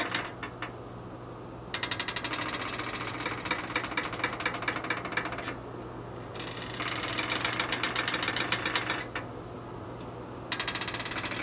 Sound effects > Objects / House appliances
Stovetop Heat Creaking 2
Closeup sound of heat stress on metal from a saucepan on a stovetop range as it heats.
heat, stove, kitchen, metal, stress, range, stovetop